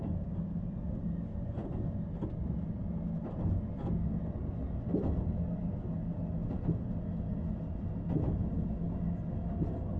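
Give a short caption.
Keihan 7200 series electric train running at speed, heard from inside the car: a steady rumble of wheels on rail with scattered sharp clicks of wheels crossing rail joints, and a thin steady whine above the rumble.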